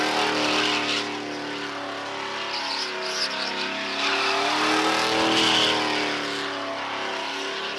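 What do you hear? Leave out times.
Pickup truck engine revving up and down in repeated waves while it does donuts, its rear tyres spinning and skidding on the pavement.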